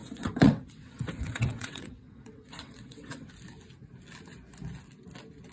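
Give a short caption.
Sports cards being gathered and shuffled by hand.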